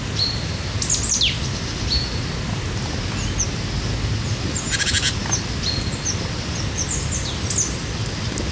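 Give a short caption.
Small woodland songbirds calling with short, high chirps scattered throughout, over a low steady rumble.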